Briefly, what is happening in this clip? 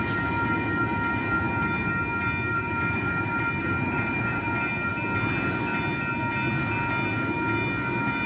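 Double-stack intermodal container train rolling past: a steady rumble of wheels on rail, with several high steady tones running over it.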